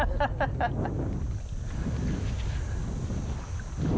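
Strong wind buffeting the microphone, a steady low rush. A few short bursts of laughter sound in the first second.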